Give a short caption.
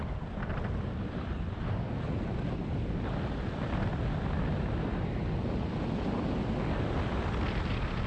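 Wind buffeting a GoPro action camera's microphone on a fast ski descent, with the hiss of skis running over groomed snow.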